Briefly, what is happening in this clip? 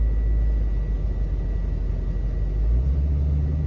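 1967 Chevrolet Camaro's 350 V8 with dual exhaust, heard from inside the cabin: a deep steady idle rumble while stopped.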